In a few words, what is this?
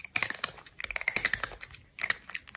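cat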